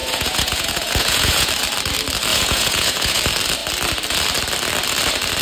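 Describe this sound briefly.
Firecrackers packed inside a burning Ravan effigy going off in a rapid, continuous crackle of overlapping sharp pops and bangs.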